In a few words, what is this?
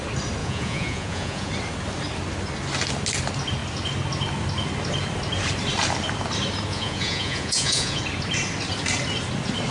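ambience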